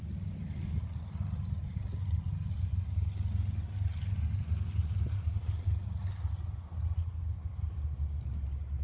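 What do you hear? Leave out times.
Wind buffeting the microphone, a steady low rumble that flutters irregularly, with faint engine noise from distant propeller planes taxiing.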